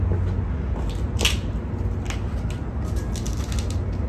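Crackling and rustling as a potted rose bush in a plastic pot is handled, with a sharp crackle about one and a half seconds in and a flurry of small clicks after three seconds, over a steady low background rumble.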